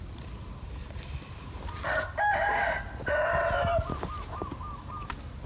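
A rooster crowing once, a call of about one and a half seconds in two parts, starting about one and a half seconds in and the loudest sound here. It is followed by a run of short, quick chirps.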